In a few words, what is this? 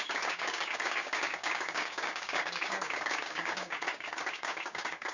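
applause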